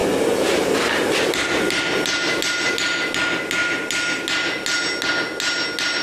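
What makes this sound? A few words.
blacksmith hammer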